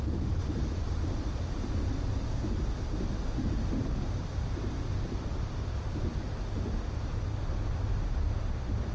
대한민국 서울특별시 서초구 양재2동 233 여의교 - Yangjae Citizens Forest, Yeoui Bridge, Low Rattling noise
Yangjae Citizens Forest, Yeoui Bridge, Low putter sound at bridge underway